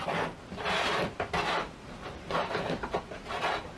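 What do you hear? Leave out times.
Small metal pie tins lined with crust being shifted and set down on a parchment-lined baking sheet: irregular dry rubbing and scraping with a few light knocks.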